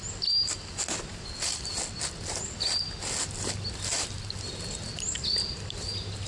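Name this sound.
leaf rustling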